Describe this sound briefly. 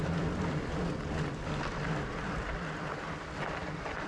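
Mountain bike rolling along a dirt singletrack: steady tyre and wind rumble, with sharp clicks and knocks over bumps.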